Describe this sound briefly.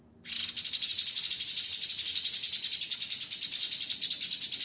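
A small songbird singing a high, very fast, dense rattling trill of the kind called a 'tembakan' (rapid burst), used to tutor cage birds.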